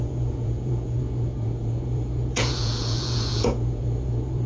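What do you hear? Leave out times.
Micro pulse arc welder firing on 0.0098-inch 304 stainless steel wire with a 0.5 mm electrode.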